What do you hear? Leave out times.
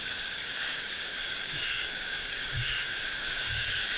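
Rushing whitewater rapids around a slalom canoe, a steady hiss.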